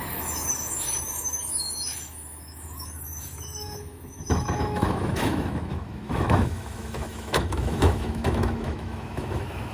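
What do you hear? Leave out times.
Rear-load garbage truck (Peterbilt 348 with an EZ-Pack Goliath body) at work.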